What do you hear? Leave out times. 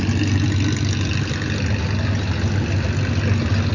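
A steady low engine drone running without change, with faint voices in the background.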